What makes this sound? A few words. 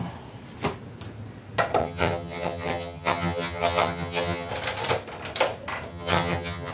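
die-cutting machine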